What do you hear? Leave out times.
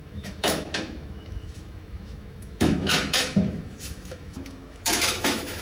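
Metal baking tray handled and put into a countertop toaster oven, the oven's glass door opened and shut.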